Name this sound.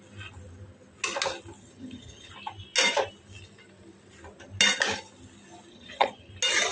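spatula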